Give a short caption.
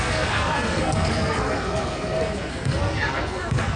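Basketball being dribbled on a gym floor during a game, with voices of players and spectators around it.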